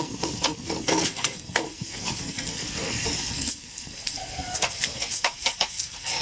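A spatula stirring and scraping a tempering of onions, green chillies and curry leaves frying in a black kadai, with quick repeated scrapes against the pan over a steady sizzle.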